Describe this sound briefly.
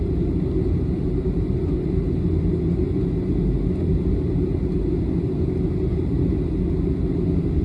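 Cabin noise inside a jet airliner taxiing: a steady low rumble of the engines at taxi power and the wheels rolling on the taxiway, with a faint steady high tone above it.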